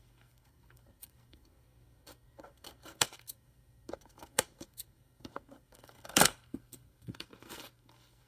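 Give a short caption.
Plastic toy figure and its cardboard packaging insert being handled.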